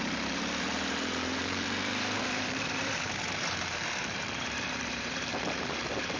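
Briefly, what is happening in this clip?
Wind rushing over the microphone of a moving Ural sidecar motorcycle.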